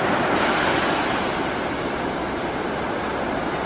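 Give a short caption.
Ocean surf: waves breaking and washing in a steady roar of white water, with wind on the microphone.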